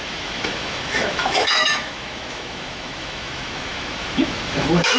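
Metal outboard motor parts clinking and clattering as they are handled and fitted into the open lower cowling: a sharp click at the start, a quick cluster of clinks about a second in, and more handling noise near the end.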